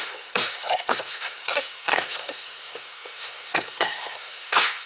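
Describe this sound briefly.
Machete chopping green bamboo poles: many sharp wooden knocks in uneven clusters, with short pauses between runs of blows.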